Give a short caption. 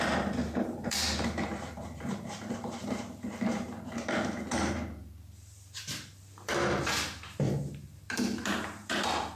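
Irregular clicks, knocks and scrapes of a pressure washer's plastic housing being handled while its Torx screws are undone.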